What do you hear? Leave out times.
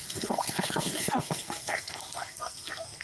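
Pekin ducks and Danish geese dabbling with their bills in shallow water at the pond's edge.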